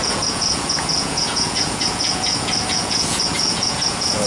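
Night insects chirping in a steady, even, high-pitched pulse, about five chirps a second, with a few faint ticks in the middle.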